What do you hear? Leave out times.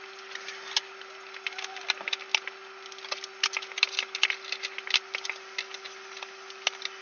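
Repeated light clicks and knocks of particleboard drawer panels being handled and fitted together.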